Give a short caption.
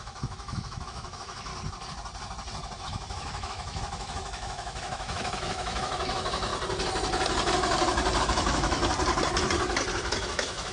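1970 Severn Lamb miniature steam locomotive No. 3 Dougal approaching and running close past, hauling its passenger carriages.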